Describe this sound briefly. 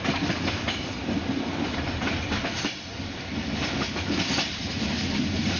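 Passenger train running along the line: steel wheels rolling on the rails with a steady rumble and the clickety-clack of wheels over rail joints.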